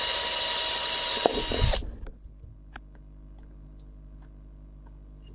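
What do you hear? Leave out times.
Power drill boring pilot holes through a black plastic project enclosure.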